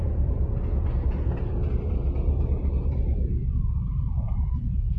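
Steady low rumble of city street traffic, with a vehicle's engine hum that fades out about halfway through.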